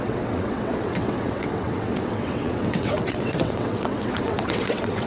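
Scattered light clicks and ticks from fishing tackle over a steady low outdoor background. The clicks come as a float rod is struck and the line pulled up out of the water with a hooked fish; they are densest a few seconds in.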